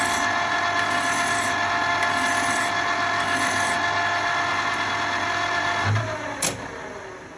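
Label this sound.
metal lathe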